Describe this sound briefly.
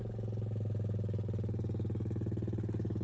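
Small single-cylinder ATV engine running and revving, with a run of clattering knocks over it.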